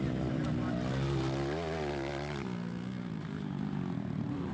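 Engines of 230cc four-stroke single-cylinder trail bikes racing, revving up and down with the pitch rising and falling, most sharply about two seconds in.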